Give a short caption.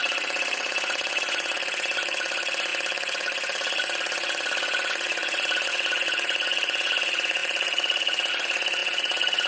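PM Research Solar Engine #3, a small flame-licker (vacuum) engine, running steadily with a fast, even mechanical clatter as its flywheel spins.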